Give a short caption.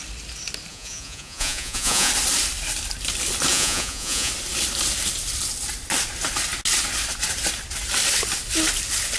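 Dry leaf litter rustling and crunching in repeated bursts under bare footsteps and a stick prodding through the leaves.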